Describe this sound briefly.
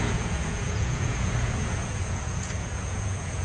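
Steady background noise between a dove's coos.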